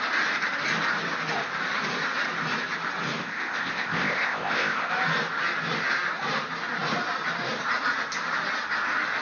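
A flock of itik ducks quacking all at once, a dense, unbroken chatter of many birds.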